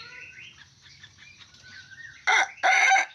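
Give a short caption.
Pelung rooster crowing.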